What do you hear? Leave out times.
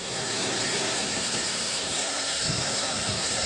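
Milk tanker truck gives a short horn toot as it passes, over a steady machine hum.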